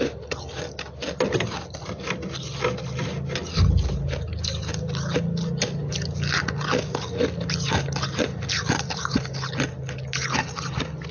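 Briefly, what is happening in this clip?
Soft freezer frost crunching as a metal spoon digs into and scoops it, in quick, irregular crunches.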